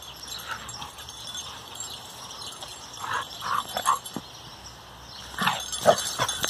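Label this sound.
dog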